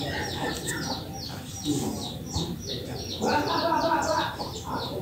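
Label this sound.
bird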